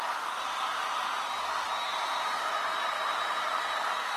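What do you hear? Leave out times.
Handheld hot-air blower running steadily: a rush of air with a steady high whine from its fan, blown over wet poured acrylic paint to pop the surface bubbles.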